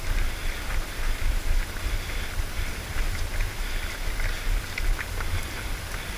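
Wind and movement rumbling on the microphone of a camera riding along a dirt track, with a light crackle of tyres rolling over loose grit and gravel.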